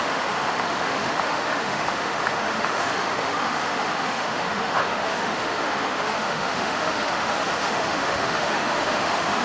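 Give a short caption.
Steady city street noise with a Basel BVB tram rolling slowly along its tracks. It is an even hum and hiss with no distinct events.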